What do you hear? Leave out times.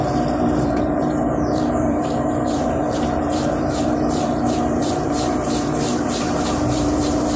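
Electrolux Turbo 15 kg top-load washing machine starting a spin.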